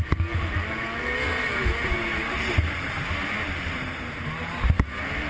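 Snowmobile engine running under way, its pitch drifting up and down with the throttle over a steady rush of noise, heard from a helmet-mounted camera. Two sharp knocks cut through, about half a second and about four and a half seconds in.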